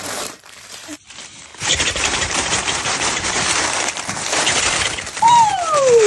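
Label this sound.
crinkle toy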